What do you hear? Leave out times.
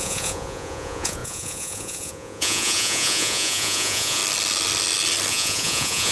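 Semi-automatic wire-feed (MIG) welding arc crackling and hissing on a stainless steel truck-bed floor, in several runs that stop and start.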